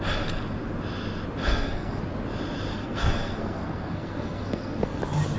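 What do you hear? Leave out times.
A man breathing hard and gasping after running.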